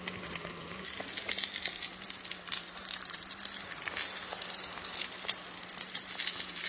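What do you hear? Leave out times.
Burgers sizzling faintly in a frying pan on a small gas camping stove.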